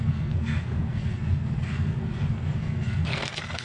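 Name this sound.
chip bag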